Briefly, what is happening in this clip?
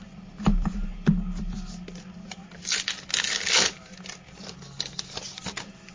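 Two knocks.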